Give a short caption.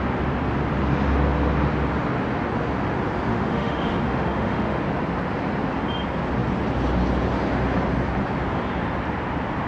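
Steady din of city traffic: a constant hum of engines and tyres with a low rumble that swells now and then. A few faint, short high beeps stand out above it.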